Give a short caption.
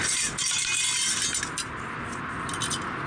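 Metal clinks and rattles of a folding pocket stove being handled and unfolded, in two bursts.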